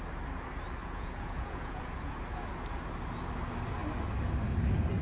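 Small birds giving a few short chirps over a steady low background hum, which grows louder near the end.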